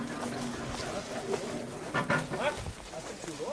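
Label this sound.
flail shredder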